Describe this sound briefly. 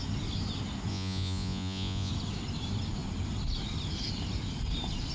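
Outdoor ambience: a steady low rumble with many small birds chirping throughout, and a few faint knocks.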